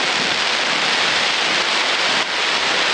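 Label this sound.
fireworks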